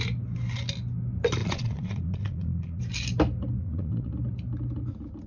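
Tablets rattling in a plastic supplement bottle in short shakes as one is tipped out, over a low steady hum that stops near the end.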